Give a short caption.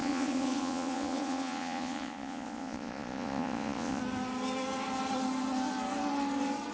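Several Legends race cars running flat out around a short oval, their Yamaha motorcycle engines making a steady high-revving drone that wavers slightly in pitch as they lap.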